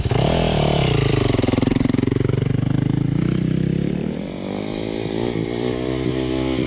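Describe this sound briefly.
Yamaha dirt bike engine running with a rapid putter.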